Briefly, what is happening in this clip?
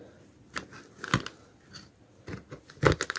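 Crumbled remains of a sneaker's broken heel counter cracking and tearing as they are pulled out of the heel by hand, in a string of irregular sharp crackles and crunches.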